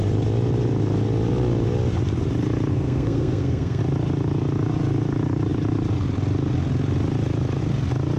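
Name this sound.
mini bike engine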